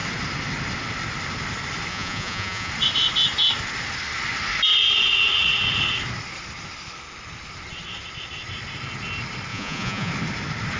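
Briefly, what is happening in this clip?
Motorcycle running along a road, with engine and wind noise throughout.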